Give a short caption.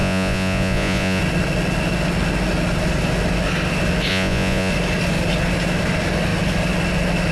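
Steady low mechanical hum, like an engine running.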